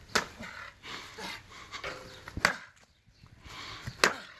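Three sharp chopping blows from a long-handled tool swung overhead, the strikes spaced roughly two seconds apart.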